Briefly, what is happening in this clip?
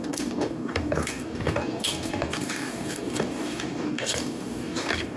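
Close-miked chewing and biting of crunchy hard-shell tacos: irregular crisp crunches of the fried shell and wet mouth sounds, over a steady low hum.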